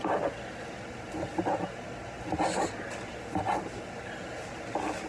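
Chef's knife chopping cooked chicken on a plastic cutting board: about half a dozen irregular knocks of the blade through the meat onto the board.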